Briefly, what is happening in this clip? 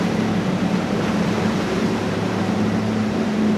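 Boston Whaler center-console boats running fast through surf, their engines a steady low drone over the rush of breaking water and wind on the microphone.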